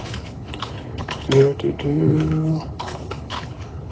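Irregular clicking of keys being typed on a computer keyboard. A voice is briefly heard in the background about one and a half seconds in.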